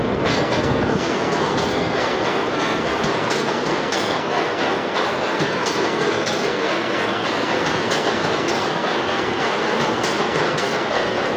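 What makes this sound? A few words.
subway train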